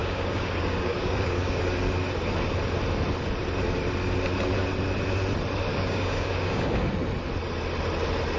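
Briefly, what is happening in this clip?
1998 Kawasaki Ninja ZX-7R's 750 cc inline-four engine running under way.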